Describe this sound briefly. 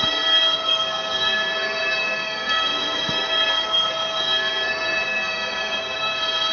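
Airbus H125 (AS350B3e) helicopter heard inside the cockpit in a hover taxi: a steady high whine of several tones together from the turboshaft engine and main gearbox, rising and falling slightly in strength.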